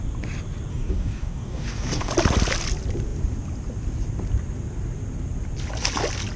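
Low steady rumble of wind on the microphone and water against a kayak hull, with a short splash about two seconds in and a longer spell of splashing from about five and a half seconds in as a hooked porgy thrashes at the surface beside the kayak.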